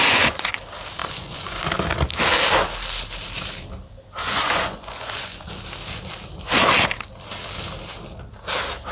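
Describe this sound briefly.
Hands crushing and crumbling dry, dyed cornstarch chunks and letting the crumbs fall back onto the heap.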